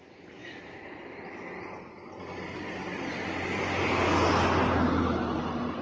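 A road vehicle passing by: its engine and tyre noise swells to a peak about four and a half seconds in, then fades away.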